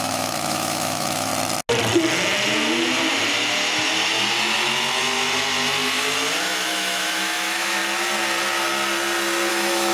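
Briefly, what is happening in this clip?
Super-modified four-wheel-drive pulling trucks' engines at full throttle under load on the sled. The first engine's pitch climbs and holds high.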